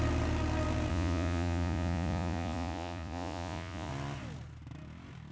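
Motocross bike engine running, its pitch rising and falling in a few revs before it drops away about four and a half seconds in.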